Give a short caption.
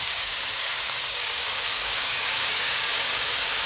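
Chicken pieces frying in a pan of hot oil lightly dusted with flour, a steady sizzle.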